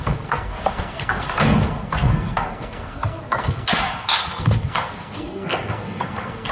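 Table tennis rally: the celluloid ball clicking back and forth off the bats and table in quick alternation. There are a few low thuds, the loudest near 1.5 and 4.5 seconds in, from the players' footwork on the wooden hall floor.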